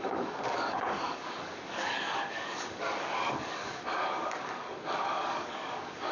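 A person breathing hard and making short, breathy, animal-like vocal sounds in irregular bursts, roughly one a second.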